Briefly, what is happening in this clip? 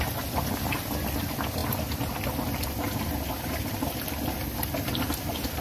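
Tomato-based fish and vegetable stew bubbling steadily in a pot, a continuous crackle of small popping bubbles.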